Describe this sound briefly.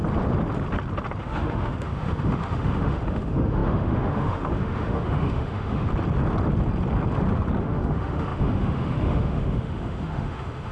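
Wind rumbling on the microphone together with the rattling and crunching of a mountain bike over loose rock on a fast descent, with many small knocks from the wheels and frame.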